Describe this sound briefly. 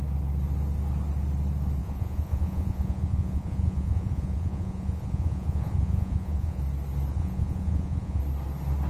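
LS3 stroker V8 engine running on an engine dyno at a steady speed, with no revving, heard through the glass of the dyno cell.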